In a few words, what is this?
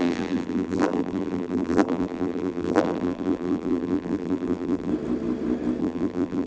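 motorcycle engine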